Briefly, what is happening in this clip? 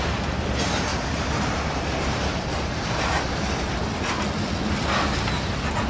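Freight cars rolling past: a steady rumble and clatter of steel wheels on the rails.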